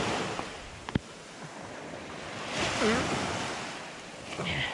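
Small surf waves washing onto the shore, swelling and fading, with wind on the microphone. A single sharp click comes about a second in.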